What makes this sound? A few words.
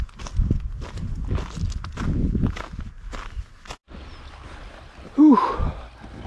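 footsteps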